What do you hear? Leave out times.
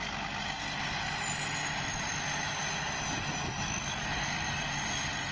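Sakpatana tracked rice combine harvester running steadily while harvesting: the engine and threshing machinery run together, with a thin high whine wavering slightly above them.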